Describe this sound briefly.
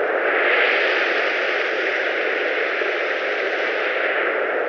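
A steady rushing, hiss-like noise on the dance-film soundtrack.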